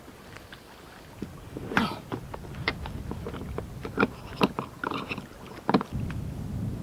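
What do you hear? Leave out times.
Inflated Kokopelli Rogue Lite packraft being handled and dragged over dry grass and stones.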